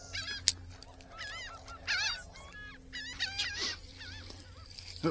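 A flock of seabirds calling over the water, many wavering calls overlapping one another, with a sharp knock about five seconds in.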